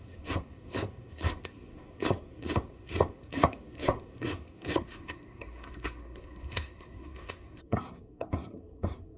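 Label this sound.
chopping and frying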